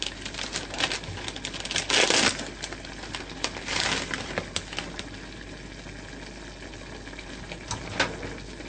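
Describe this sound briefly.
Frozen gyoza frying in a pan, a steady sizzle broken by several clatters of pan and utensils.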